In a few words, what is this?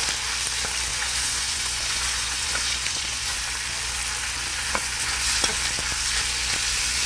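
frying meat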